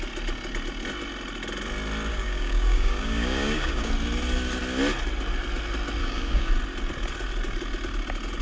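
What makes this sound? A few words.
dirt bike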